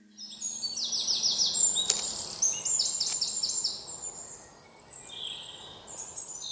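Small birds chirping in quick runs of short, falling, high notes over a steady hiss of outdoor ambience, fading in about half a second in.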